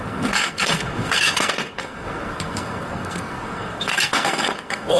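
Metal scooter deck with skateboard trucks clattering and slapping on concrete during kickflip attempts. It makes sharp knocks and clinks, a cluster of them in the first second and a half and another about four seconds in.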